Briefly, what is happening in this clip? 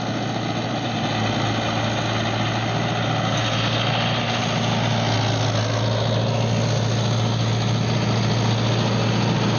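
Mahindra Yuvo 575 tractor's four-cylinder diesel engine running steadily under load while it drags a rotary tiller through flooded paddy mud.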